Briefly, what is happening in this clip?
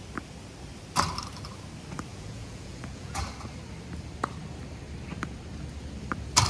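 Tennis balls struck with a racket and bouncing on a hard court during ball-machine practice.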